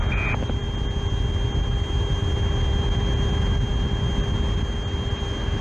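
Steady low rumble and hiss on the Apollo 17 launch air-to-ground radio loop, with a faint steady high tone underneath. About a third of a second in comes one short beep, of the kind a Quindar tone makes when the radio link is keyed.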